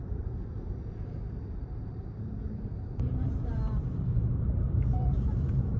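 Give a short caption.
Road noise heard from inside a moving car.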